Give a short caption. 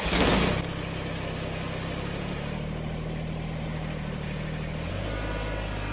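A compact tractor's engine runs steadily as the tractor drives.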